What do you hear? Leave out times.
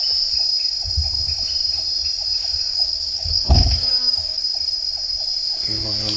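Steady high-pitched chorus of tropical forest insects.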